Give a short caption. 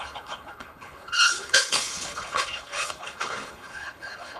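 Chickens clucking and calling in wooden poultry pens, with several sharp knocks and clatters from the cages.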